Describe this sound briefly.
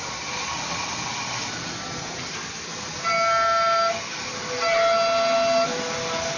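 Three-axis CNC deburring machine running on die-cast automotive parts: a steady hiss.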